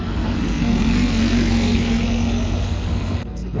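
A motor vehicle running close by: a steady engine hum over road noise, cut off abruptly about three and a half seconds in.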